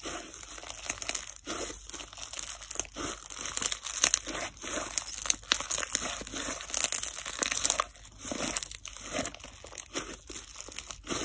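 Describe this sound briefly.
Fizz slime packed with instant snow being pressed, stretched and folded by hand, giving a dense, rapid, irregular crunchy crackle and fizz.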